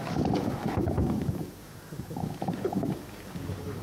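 Microphone handling noise: irregular low rumbles and soft knocks, busiest in the first second and a half, easing, then a few more knocks near the end.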